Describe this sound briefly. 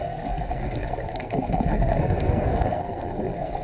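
Scuba divers breathing through regulators, heard on an underwater camera.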